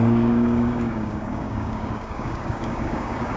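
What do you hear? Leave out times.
Road traffic at an intersection: a car drives close past.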